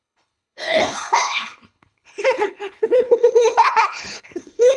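A young boy laughing hard: a breathy burst about a second in, then a long run of quick, high-pitched laughs.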